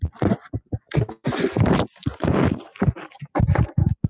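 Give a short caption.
Handling noise from a camera being carried to a new spot: scrapes, rubs and knocks on its microphone, broken by short silences.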